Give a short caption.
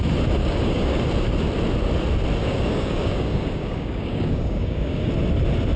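Airflow of a paraglider in flight buffeting the camera microphone: a steady low wind rumble.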